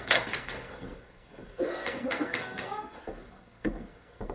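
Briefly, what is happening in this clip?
Muffled voices mixed with irregular rustling movement noise.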